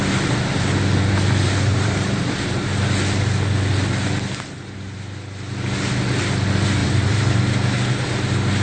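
Small boat's engine humming steadily under way, with water rushing past and wind buffeting the microphone; the sound dips briefly about four and a half seconds in.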